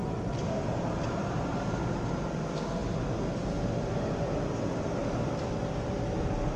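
Steady low rumble and hum of a large hall, with a few faint clicks.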